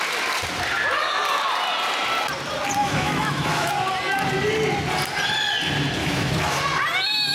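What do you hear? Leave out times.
Handball play in a large sports hall: the ball bouncing on the wooden court amid players' and spectators' shouting, with several brief shrill high tones.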